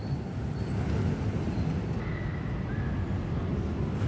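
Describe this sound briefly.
Steel roller coaster trains running on their track.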